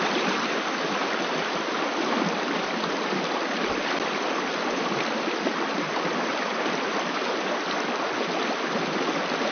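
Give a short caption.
Freestone stream running over rocks in shallow riffles: a steady, even rush of moving water.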